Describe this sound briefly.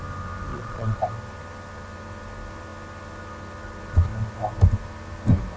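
Computer keyboard keystrokes heard as irregular dull thuds, picked up through the desk, over a steady electrical hum.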